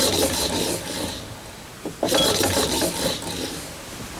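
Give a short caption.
Several short bursts of rubbing and scraping as metal parts of a Stirling engine are handled and fitted back together during reassembly.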